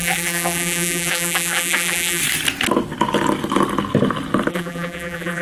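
A chai latte being made in a double-walled glass: a hissing pour with fine patters for about three seconds, then quieter stirring with a spoon and a few light clinks.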